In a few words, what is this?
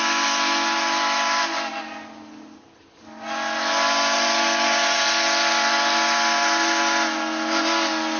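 steam whistle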